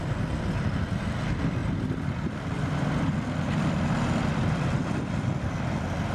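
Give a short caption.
1951 Allis-Chalmers WD tractor's four-cylinder gas engine running steadily as the tractor is driven, its note shifting a little now and then.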